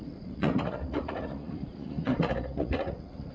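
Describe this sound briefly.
Wiegand alpine coaster sled hauled slowly up the lift section.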